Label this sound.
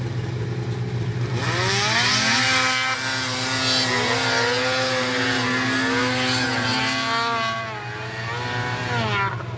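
snowmobile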